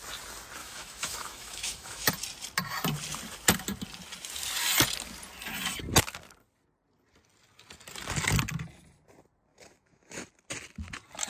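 Tent fabric rustling and dragging across crushed gravel, with scattered clicks and knocks from the metal tent poles. A loud knock about five and a half seconds in, a brief hush, then more rustling and clattering.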